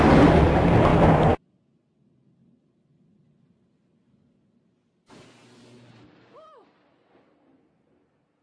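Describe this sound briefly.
Thunderclap from a very close lightning strike.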